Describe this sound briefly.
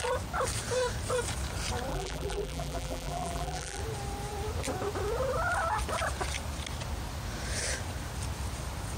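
Brown hens clucking quietly while foraging.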